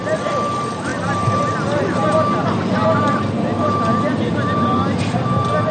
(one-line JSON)
{"title": "Br. Nueva Tibabuyes-KR 121C - CL 129D, Bogotá, Colombia - Barrio Nueva Tibabuyes", "date": "2021-11-25 08:00:00", "description": "Paisaje sonoro horas de la mañana (8:00am)", "latitude": "4.73", "longitude": "-74.11", "altitude": "2550", "timezone": "America/Bogota"}